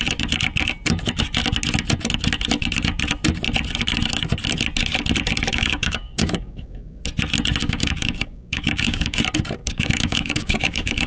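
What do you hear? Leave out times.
Keyboard typing.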